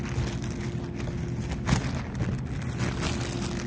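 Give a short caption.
Irregular soft rustling and crinkling handling noises.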